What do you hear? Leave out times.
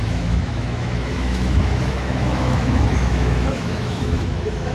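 A motor scooter passing close by.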